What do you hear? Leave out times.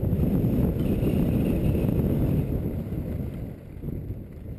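Wind buffeting the microphone of a camera on a downhill skier: a loud low rumble that rises and falls.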